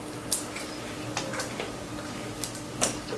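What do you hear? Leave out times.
Close-up eating sounds of crab legs and shrimp dipped in Alfredo sauce: wet chewing and mouth smacks with scattered sharp clicks and crackles of shell being handled.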